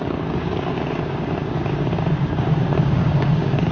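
Falcon 9 first stage's nine Merlin 1D engines firing during ascent, heard as a steady, noisy rumble that grows slightly louder.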